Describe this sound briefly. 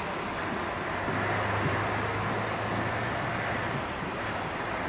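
Diesel engines of mobile cranes running steadily as they hold a railway carriage aloft, a low steady hum under a broad noisy rush.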